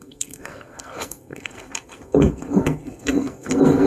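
A person chewing a mouthful of crab leg meat. There are faint clicks at first, then louder chewing from about two seconds in.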